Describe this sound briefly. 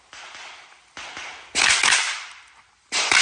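Gunshots fired in quick pairs: four double taps.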